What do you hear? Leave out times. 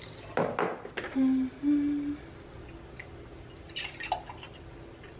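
Espresso preparation: clinks and knocks of a glass bean jar, metal portafilter and milk pitcher.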